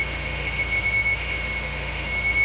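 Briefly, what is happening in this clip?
Portable band sawmill: the engine idles.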